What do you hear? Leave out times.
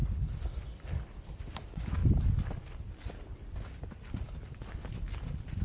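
Footsteps of a hiker walking on a dirt mountain trail and down earthen steps: a quick, irregular run of scuffs and knocks over a low rumble on the microphone.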